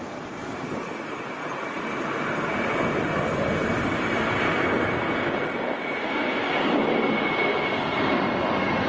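Airliner on approach to land, its engine noise growing steadily louder as it nears, with a thin steady high whine over the rush.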